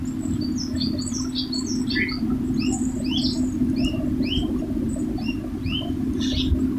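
Small birds chirping over and over, short rising chirps about two or three a second, over a steady low hum.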